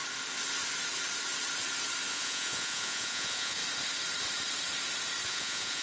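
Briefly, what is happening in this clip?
Sawmill band saw running and ripping a thick timber beam lengthwise: a steady, loud whine and hiss of the blade cutting through the wood.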